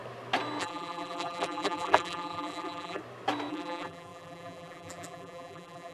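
Epson DS-510 sheet-fed document scanner pulling a trading card through its feeder: a steady motor whir with a few clicks starts about half a second in and lasts about two and a half seconds, then stops briefly and whirs again for about half a second as the card is ejected.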